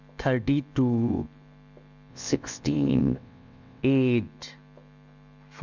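A man's voice calling out numbers in four short phrases, over a steady electrical mains hum.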